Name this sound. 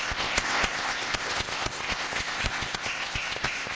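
applause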